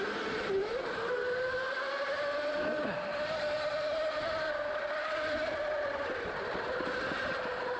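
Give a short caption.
Electric dirt bike's motor whining, its pitch rising and falling as the rider speeds up and slows through the turns, over a low rumble of tyres on dirt.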